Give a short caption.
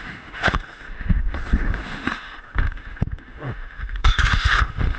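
Canoe being paddled: paddle blades splashing in the water and knocking against the hull, with a steady watery hiss. There are close bumps and rubbing from the camera being handled.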